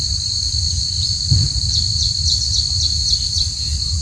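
A steady high-pitched insect chorus with faint chirps repeating about twice a second, over a constant low outdoor rumble; a soft knock about one and a half seconds in.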